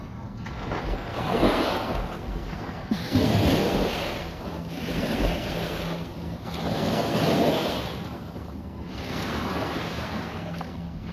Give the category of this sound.
Soundscapes > Nature